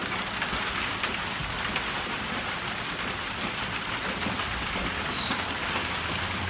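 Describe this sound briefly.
Steady rain falling on a tin roof and on inflated rubber balloons, with scattered sharper drop taps standing out from the even patter.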